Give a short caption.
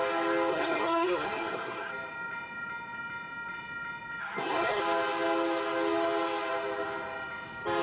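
A Union Pacific train's horn sounding a chord in a series of long and short blasts, roughly long, long, short, long and repeated, the signal a train gives approaching road crossings, over the steady rumble of the train.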